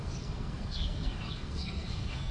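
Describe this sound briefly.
Small birds chirping.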